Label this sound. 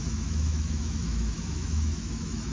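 spray booth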